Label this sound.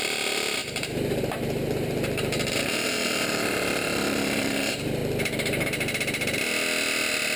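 air hammer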